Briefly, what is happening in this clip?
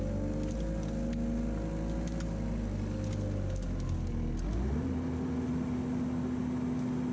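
Knikmops KM 180 TE articulated mini loader's engine and hydraulics running under load as the tree clamp grips and drags brush, with branches snapping and crackling.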